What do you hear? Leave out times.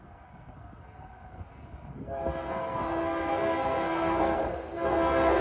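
Union Pacific GE diesel locomotive's horn sounding a short chord.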